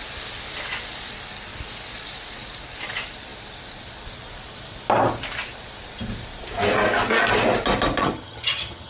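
A frying pan of salmon in butter sizzling steadily, with a sharp clack of a utensil against the pan about five seconds in, then a stretch of stirring with metal clinking and scraping on the pan.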